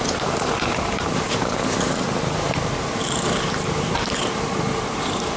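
Domestic kitten purring steadily while being stroked, with several sharp clicks scattered through the purr.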